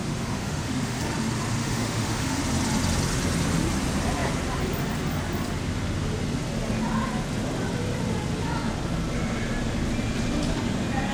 Walking through a flock of pigeons and around of the town square.
Nerja, Málaga, Spain, 4 December 2007, 17:01